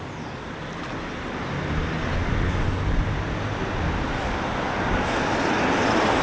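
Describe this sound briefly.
Road traffic: cars driving along a town street.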